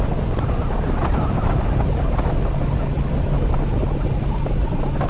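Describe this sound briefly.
Wind buffeting the microphone over the steady running of a TVS Apache RTR motorcycle engine at cruising speed.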